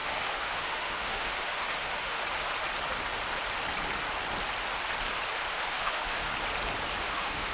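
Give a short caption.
Stream water rushing steadily among boulders.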